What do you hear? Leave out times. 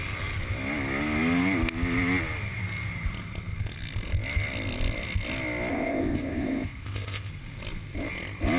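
Motocross dirt bike's engine recorded on board, revving up and falling off again and again as the rider works the throttle and gears at race pace, with wind noise and a steady high-pitched whine underneath.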